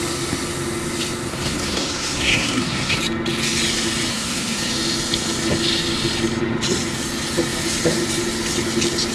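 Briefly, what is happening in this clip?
Sandpaper held against a small turned wooden snowman hat spinning on a running wood lathe.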